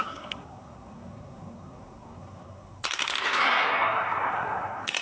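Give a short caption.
A fully automatic firearm fired in short rapid bursts.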